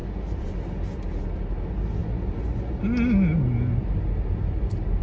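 Steady low rumble inside a car with the engine running. A short wordless vocal sound, like a hum, rises and falls about three seconds in.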